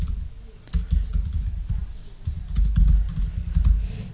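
Typing on a computer keyboard: an irregular run of key clicks as a username and password are entered, with a sharper click at the end.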